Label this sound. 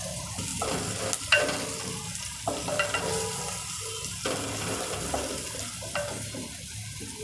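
frying onions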